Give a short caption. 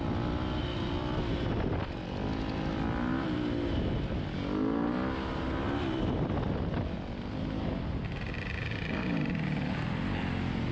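Dirt bike engines revving up and down while riding.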